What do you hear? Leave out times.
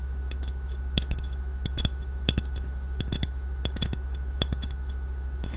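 Polished palm stone handled in ringed hands: many small, irregular glassy clicks and light scrapes over a steady low hum.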